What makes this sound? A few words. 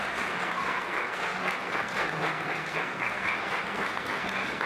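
audience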